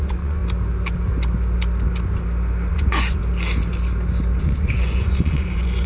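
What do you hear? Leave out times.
Steady low engine drone, with a string of sharp clicks and knocks from handling shellfish.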